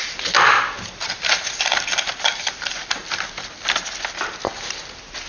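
Flower stems being cut and handled: a sharp snip about half a second in, then scattered light clicks and rustles of stems.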